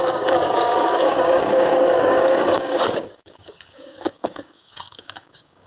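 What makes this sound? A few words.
RC car motor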